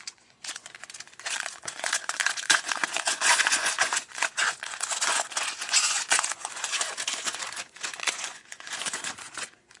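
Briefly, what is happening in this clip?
Foil trading-card pack wrappers being torn open and crinkled by hand, the crackling coming in stretches separated by short pauses.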